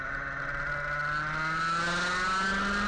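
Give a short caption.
Go-kart engine heard from on board at racing speed, its pitch climbing steadily on the straights and dropping sharply several times as it slows for corners.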